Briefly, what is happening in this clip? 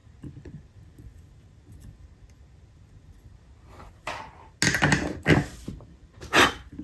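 Scattered clicks, taps and knocks of small tools and parts being handled on a workbench.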